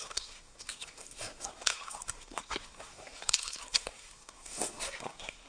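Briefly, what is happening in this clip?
Close-miked eating sounds of a person biting and chewing boiled dumplings: wet mouth noises with many short, sharp clicks.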